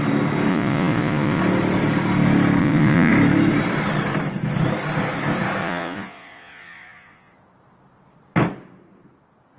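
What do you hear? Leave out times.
Corded Sawzall reciprocating saw cutting into a projection TV: a short burst.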